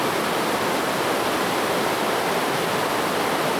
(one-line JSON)
{"title": "桃米橋, 桃米里 Puli Township - Next to the river bank", "date": "2016-03-25 13:05:00", "description": "Sound streams, Traffic Sound\nZoom H2n MS+XY", "latitude": "23.94", "longitude": "120.93", "altitude": "468", "timezone": "Asia/Taipei"}